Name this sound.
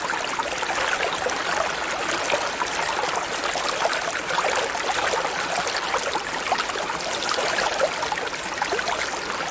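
water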